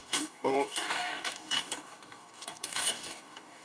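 Sharp metallic clinks and knocks, a string of separate taps with a short clatter about a second in and more near the end: tools and sheet-steel panels being handled.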